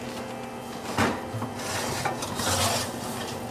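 An oven being opened and a skillet of cabbage rolls pulled out: one sharp knock about half a second in, then scraping and rubbing of metal.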